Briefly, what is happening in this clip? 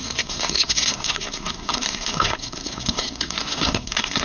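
Dyed gym chalk crushed and crumbled between the fingers into powder: a dense, irregular run of crunches and crackles with many sharp snaps, played back sped up.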